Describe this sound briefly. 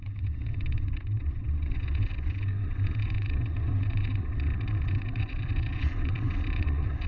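Wind buffeting the microphone of a camera on a moving track bike, together with tyres rolling on the concrete velodrome surface.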